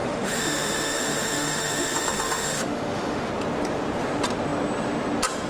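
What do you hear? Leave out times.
Factory-floor machinery noise in an engine and transmission plant: a steady hum and rumble, with scattered clicks.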